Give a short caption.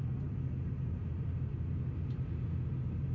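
Steady low rumble of an airliner's engines, with a constant low hum and no rise or fall in level.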